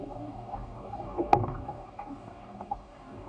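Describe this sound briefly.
Water slapping and splashing against a plastic fishing kayak's hull, picked up by a camera mounted close to the waterline, with repeated sharp knocks and taps.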